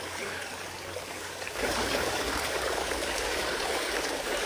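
Shallow creek water running and babbling over a gravel riffle in a steady wash, growing louder about two seconds in.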